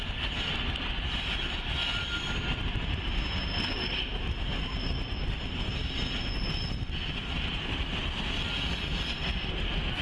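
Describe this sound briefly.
Cement tank wagons of a freight train rolling past: a steady rumble and hiss of steel wheels on rail.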